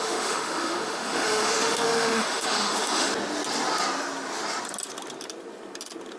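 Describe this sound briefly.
Light metallic clinks and jingling over a steady hiss.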